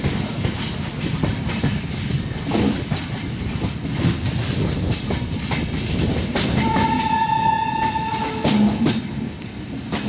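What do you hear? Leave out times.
Passenger train rolling slowly through a junction, wheels clattering over rail joints and points, while a locomotive horn sounds one steady note in three long blasts.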